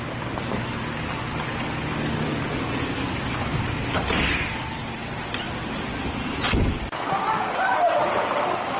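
Steady background hiss broken by three sharp knocks: one about half a second in, one midway and the loudest near the end. The midway knock is a door being opened.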